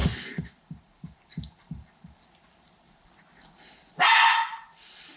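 Small dog panting in a quick rhythm, about three breaths a second, fading out, then one short, sharp bark nearly four seconds in.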